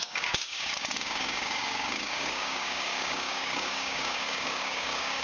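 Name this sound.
small engine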